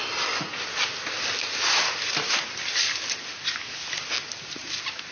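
Soft rustling and small scraping and handling noises, like clothing and objects being moved.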